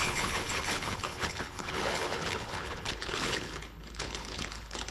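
Dry spiral pasta poured out of its plastic bag, the hard pieces rattling and clattering as they fall, with the bag crinkling; it tails off near the end.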